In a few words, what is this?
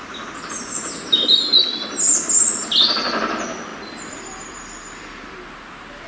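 birds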